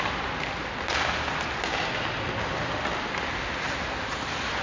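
Ice hockey rink ambience during play: a steady wash of noise, broken by a sharp crack about a second in and a smaller one just under a second later.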